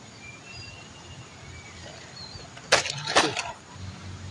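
A short burst of crackling and snapping, as of dry twigs and leaves being crushed, about two and a half seconds in, loudest in two close clusters. Faint bird chirps sound in the first half.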